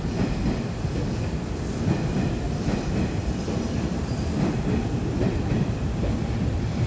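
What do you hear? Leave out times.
Hanshin 8000 series electric train running past the platform: a steady rumble of wheels on the rails.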